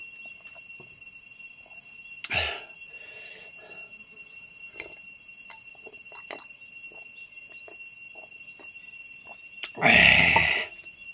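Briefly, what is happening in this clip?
Sounds of a man eating and drinking by hand from a bowl.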